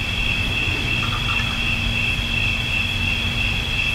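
Crickets chirping in a steady, continuous high trill, with a faint low hum underneath.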